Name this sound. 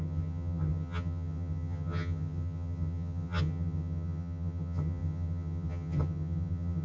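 footsteps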